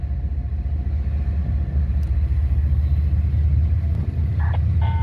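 Steady low engine rumble. About four and a half seconds in come a short burst and then a brief chord of several steady high tones.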